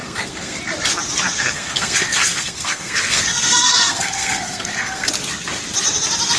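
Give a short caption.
Goats bleating, a few faint calls spread through, with pitched, wavering tones.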